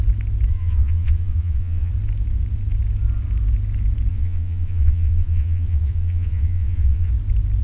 Suezkade, Den Haag - hydrophone rec from a closed footbridge, next to the electricity factory
Mic/Recorder: Aquarian H2A / Fostex FR-2LE